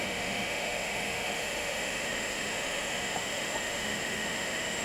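Electric hand mixer running at a steady speed with a high whine, its beaters mixing cake batter.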